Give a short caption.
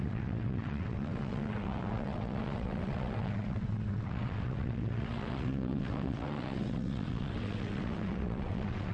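Kawasaki ZX-14R inline-four engine running at a steady cruise under heavy wind rush.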